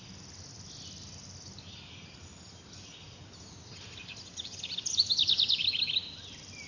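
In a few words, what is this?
animal call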